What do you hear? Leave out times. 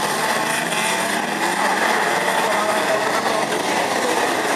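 A pack of banger racing cars running and revving together on a dirt track, several engines rising and falling in pitch at once, with a few brief steep rising whines.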